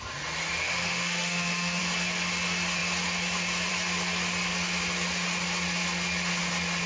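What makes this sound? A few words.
electric appliance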